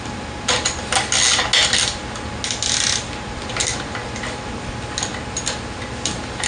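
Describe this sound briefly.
Hand tool on the clamp bolts of a wheelchair wheel lock (brake) as it is adjusted and tightened on the metal frame tube: runs of sharp metallic clicks, in several bursts with pauses between.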